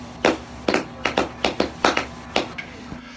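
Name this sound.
hand clapping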